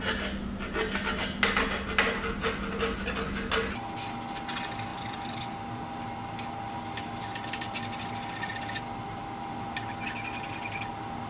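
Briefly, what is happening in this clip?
Hand file scraping along the edge of a bent sheet-aluminium bracket, deburring and cleaning up the cut metal.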